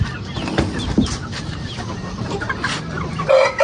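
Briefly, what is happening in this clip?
Light clicks and knocks from a wire cage door being handled.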